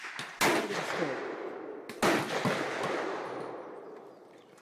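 Two gunshots about a second and a half apart, each trailing off in a long echo across the range.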